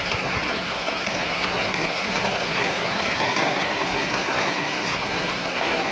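Steady rain falling and pattering on surfaces, with a brief knock just after the start.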